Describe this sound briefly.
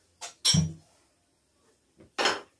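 Steel cookware and utensils clanking and clattering as pans are handled on a gas stove.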